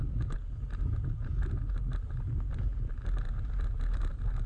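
Mountain bike rolling fast down a dirt trail, heard from a camera on the bike: wind on the microphone as a steady low rumble, with frequent clicks and rattles from the bike and tyres over the rough ground.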